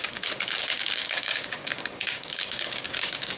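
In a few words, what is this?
plastic packet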